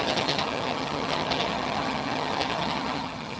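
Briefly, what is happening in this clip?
A passenger train running at speed, heard from an open coach door. The wheels make a steady rumble and rush on the rails, with rapid clickety-clack from the rail joints.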